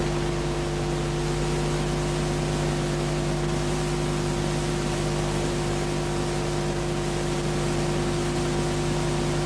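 Steady electrical hum with an even hiss over it, the background noise of an old analogue videotape recording.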